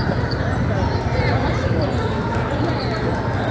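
A basketball bouncing on a hardwood court and sneakers squeaking, over the chatter of many voices echoing in a large hall.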